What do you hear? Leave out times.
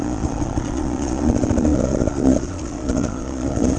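Beta Xtrainer two-stroke trail bike engine running as it is ridden.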